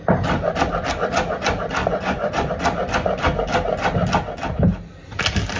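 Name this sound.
knife chopping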